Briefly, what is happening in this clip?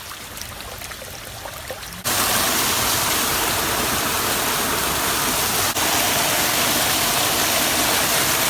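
Heavy-rain runoff water trickling and splashing along a concrete gutter, with many small splashes.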